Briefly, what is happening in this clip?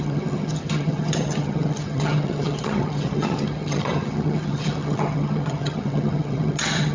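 Hand-hammer blows on red-hot steel clamped in a post vise.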